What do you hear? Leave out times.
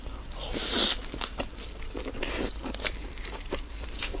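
Close-miked eating: a person bites into and chews large stuffed buns, with irregular crunchy bites and wet mouth clicks, a few louder crunches among them.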